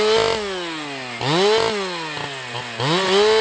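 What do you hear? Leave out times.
Ported Husqvarna 365 X-Torq two-stroke chainsaw idling.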